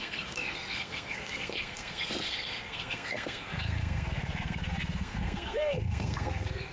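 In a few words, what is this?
leopard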